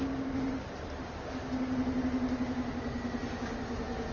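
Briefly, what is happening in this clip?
Interior of a NovaBus LFS HEV hybrid-electric city bus under way: steady low road and drivetrain rumble with the whine of the hybrid drive slowly falling in pitch as the bus slows for a stop.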